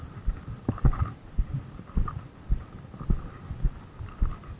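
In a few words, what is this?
footsteps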